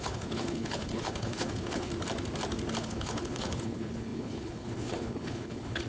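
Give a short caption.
Pfaff 145 walking foot industrial sewing machine stitching through leather at a slow, steady pace.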